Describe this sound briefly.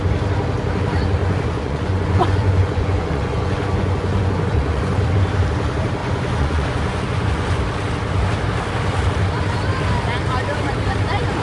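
A river boat's engine running steadily under way, a low, even drone with a steady hum above it.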